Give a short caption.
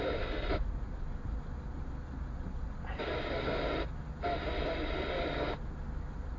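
Low, steady rumble of a car idling, heard inside the cabin while stopped in traffic.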